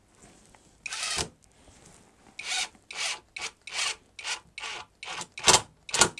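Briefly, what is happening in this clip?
Metabo SSD 18 LT 200 BL 18 V brushless impact driver, on its lowest setting, driving a screw through plasterboard into wood in a string of short trigger bursts.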